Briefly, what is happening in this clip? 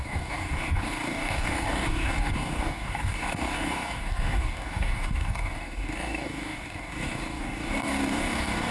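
Dirt bike engine running hard under the rider, its pitch rising and falling as the throttle opens and closes through the trail. A few sharp knocks stand out.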